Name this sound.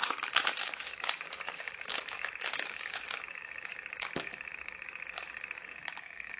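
plastic bag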